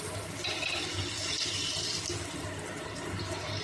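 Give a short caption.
Semolina pani puri dough discs deep-frying in hot oil in a kadhai: a steady sizzle and bubbling, with scattered sharp crackles, as the puris puff up.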